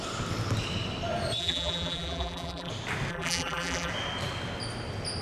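Basketball being played on an indoor court: many short, high-pitched sneaker squeaks on the hardwood, with the ball bouncing.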